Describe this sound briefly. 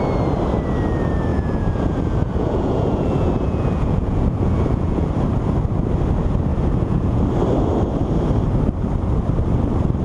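Model jet's K-80 turbine whining at a steady high pitch under a loud rush of airflow over the onboard microphone.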